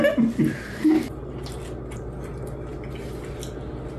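A man's laughter trailing off in the first second, then faint room tone with a low, steady hum.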